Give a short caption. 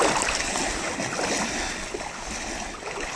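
Lake water lapping and sloshing in the shallows over a steady rushing noise.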